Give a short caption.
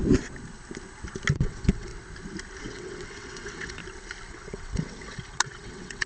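Muffled water noise picked up by an underwater camera held below the surface while snorkeling.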